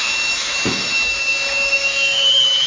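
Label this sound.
air pump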